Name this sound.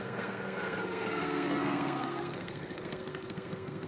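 model airplane engine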